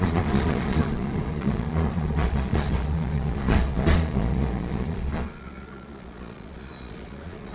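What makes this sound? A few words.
streetcar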